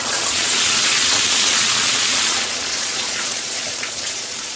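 Shower water spraying and splashing in a steady hiss, fading out gradually over the last couple of seconds.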